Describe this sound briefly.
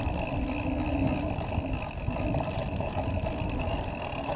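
Mountain bike rolling along a dirt singletrack, heard from a camera mounted on the bike: a steady rumble of the knobby tyres on dirt with wind noise and a few light rattles and clicks.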